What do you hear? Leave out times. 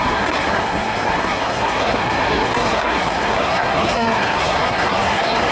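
Ravenglass and Eskdale Railway 15-inch gauge coaches rolling slowly along the track: a steady rolling rumble with wheel clicks over rail joints and points.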